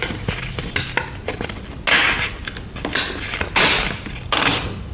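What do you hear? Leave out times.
Close-up handling of stickers and journal paper: a run of short rustles, peels and light taps.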